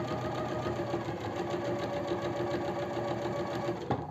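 Sewing machine running steadily, stitching a bias binding onto a neckline with elastic tucked underneath. It stops about four seconds in, with a click.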